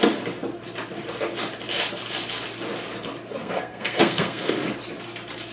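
A cardboard Ritz cracker box and the wrapped cracker sleeve inside it rustling and knocking as a sleeve is pulled out, in irregular scrapes and taps with a few sharper knocks.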